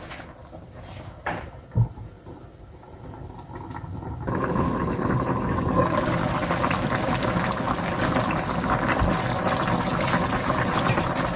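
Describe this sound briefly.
Chicken tinola soup with green papaya boiling in a nonstick pan.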